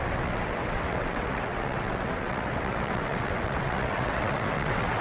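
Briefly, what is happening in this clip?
Steady rushing of the Bhagirathi river's glacial meltwater torrent, an even noise with no break or change.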